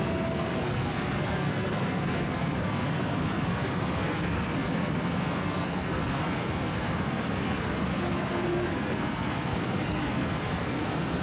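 Floodwater rushing across a road: a steady, even rushing noise.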